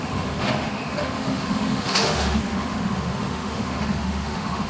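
A heavy diesel engine running steadily in a low drone, with two brief sharper noises, one under a second in and another about two seconds in.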